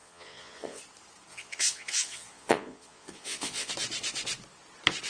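Hands rubbing and scraping on a papercraft desk: a brief scrape about one and a half seconds in, then two runs of quick rubbing strokes, about eight a second, in the second half.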